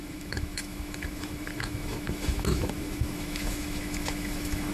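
Small irregular clicks and taps of a small synchronous gear motor's metal housing and gear parts being handled and pressed back together by hand, the loudest click about two and a half seconds in. A faint steady hum runs underneath.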